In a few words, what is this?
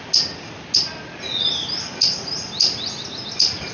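squirrel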